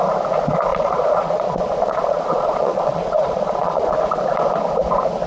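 Stream water heard underwater through a submerged camera: a steady rushing hiss of flowing water with scattered small clicks and ticks, the sharpest about three-quarters of the way through.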